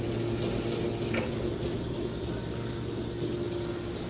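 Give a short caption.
Hydraulic scrap metal baler running, a steady even hum from its electric motor and hydraulic pump.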